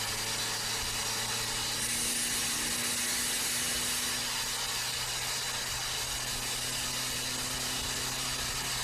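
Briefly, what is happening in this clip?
Turbocharged Toyota Avanza driving at speed, its engine running under steady road and wind noise heard from inside the cabin.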